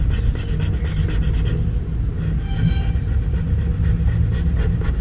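Felt-tip sketch pen scribbling on paper, colouring in a small area with rapid short back-and-forth strokes, several a second, in two spells with a short pause midway.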